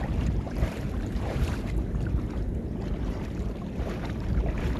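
Wind buffeting the microphone: a steady, loud low rumble with gusty rises and falls.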